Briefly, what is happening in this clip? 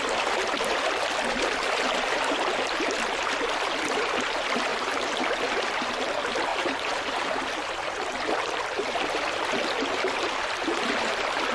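Steady, even rushing noise of river water and outdoor air on the wildlife recording.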